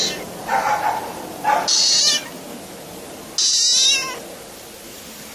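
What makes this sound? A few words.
animal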